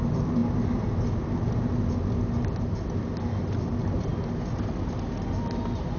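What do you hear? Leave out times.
Engine and road noise of a car driving through city traffic, heard from inside: a steady low rumble.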